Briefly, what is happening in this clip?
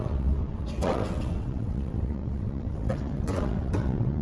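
Skateboards on a concrete skate park.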